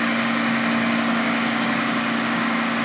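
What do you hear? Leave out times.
Mack LR garbage truck's engine running as the truck pulls up and stops.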